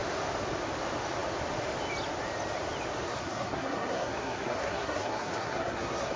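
Distant steam locomotive working a train, a steady rumble and hiss with wind noise over it, and a short low thump near the end.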